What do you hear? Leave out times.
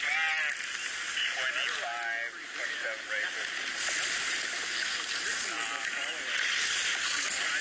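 Slalom skis scraping over hard, rutted snow, a steady loud hiss, with voices calling out a few times.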